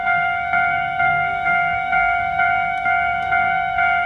Deyu Rd., Zhongli Dist. - railway level road
In the railway level road, Traffic sound, Train traveling through
Zoom H2n MS+XY
Taoyuan City, Taiwan, 7 February 2017, ~16:00